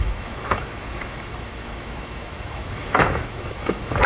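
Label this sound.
knocks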